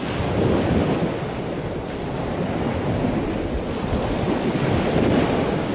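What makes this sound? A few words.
rushing noise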